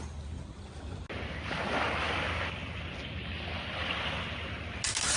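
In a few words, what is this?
water and wind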